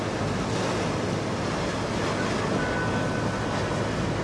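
Steady rushing noise of wind on the microphone and breaking surf.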